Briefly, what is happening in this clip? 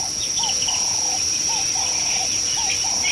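Steady high-pitched insect drone in African bush, with birds calling over it.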